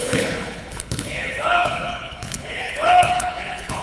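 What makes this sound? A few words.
basketball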